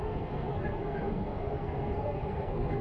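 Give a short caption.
Dubai Metro train running through an underground tunnel, heard from inside the carriage: a steady rumble with a constant hum under it.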